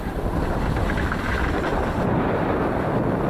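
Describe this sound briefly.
Wind rushing over a camera microphone while skiing downhill, mixed with skis hissing and scraping over packed snow.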